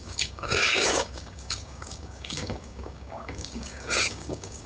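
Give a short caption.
Two people eating rice and curry with their hands: chewing, with fingers mixing and scooping rice on steel plates, in irregular short bursts.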